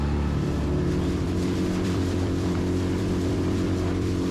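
A small boat's motor running steadily under way, its pitch shifting slightly about half a second in, over a steady hiss.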